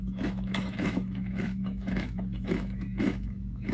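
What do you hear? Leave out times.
Crunching bites and chewing into a chamoy-coated pickle.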